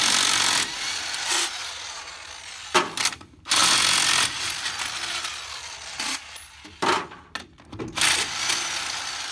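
Corded electric impact wrench backing out the wedge bolts on a mobile home wheel's spoke hub. There are three long runs of rapid hammering, each loudest at the start and tapering off, with short knocks in the gaps between them.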